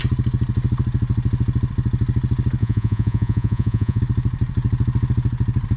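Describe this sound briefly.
ATV (four-wheeler) engine running.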